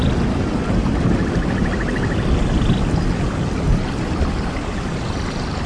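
Steady rush of falling water, heaviest in the low end, with a few short high trills over it, one a rapid pulsing run about a second in.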